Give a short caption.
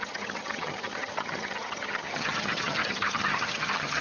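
Large battered pieces deep-frying in a wok of hot oil.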